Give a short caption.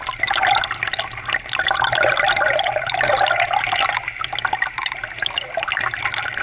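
River water gurgling and bubbling as heard by a camera held underwater in a shallow, fast-flowing stream, muffled, with many irregular small ticks and knocks.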